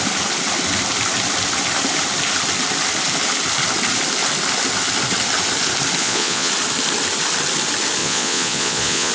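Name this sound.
waterfall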